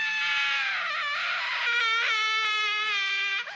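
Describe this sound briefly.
A string of very high-pitched female screams, one after another with brief gaps. Most are shrill and raspy.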